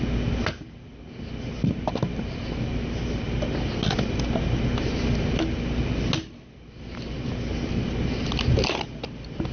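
Wood fire burning in a Pomoly Timber titanium tent stove during its first burn-in: sharp crackles and pops every second or two over a steady background hiss. The sound briefly drops to near silence twice.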